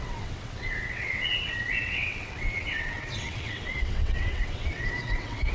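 Woodland ambience: a songbird sings a run of quick chirping, warbling notes over a low rumble, which grows louder near the end with a couple of bumps.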